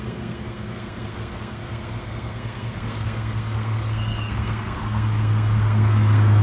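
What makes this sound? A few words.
vehicle engine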